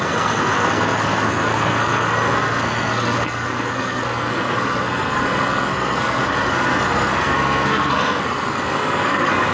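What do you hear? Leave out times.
Diesel engine of a long-hood Peterbilt-style semi tractor pulling a trailer at low speed, running steadily and growing louder as it comes closer.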